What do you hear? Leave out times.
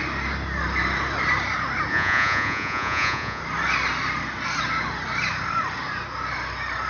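Dense chorus of many birds calling at once: overlapping squawks, chirps and short squealing notes, unbroken and steady in loudness.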